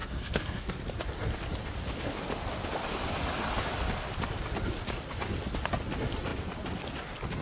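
Footsteps over stony, pebbly ground, with many small clicks and clatters of stones and the camera being jostled, over a steady rushing noise.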